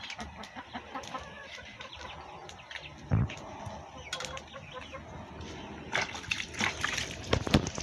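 Chickens clucking close by, with a heavy knock about three seconds in and a run of sharp knocks and clicks near the end as a roasted goat head is handled on a wooden plank.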